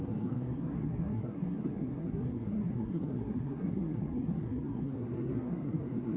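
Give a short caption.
Cabin noise inside a Boeing 757 in its initial climb after takeoff: the jet engines and rushing air make a steady, low, even rumble that does not change.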